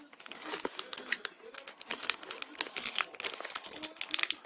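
Plastic wrapper of a pack of football trading cards crinkling in quick, irregular crackles as it is handled and opened.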